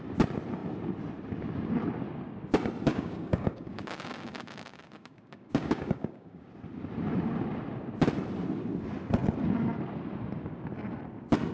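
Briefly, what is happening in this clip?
Mad Ox Double Barrel 500-gram consumer firework cake firing shot after shot: a long string of sharp bangs, often two or three in quick succession, over a continuous rumble between them.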